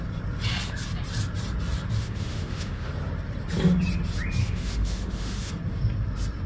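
Hand rubbing oil along the steel blade of an old Turkish Mauser bayonet, a soft irregular rubbing with a brief bump about three and a half seconds in. The oil is being worked in to lift what is taken to be very old, sticky cosmoline.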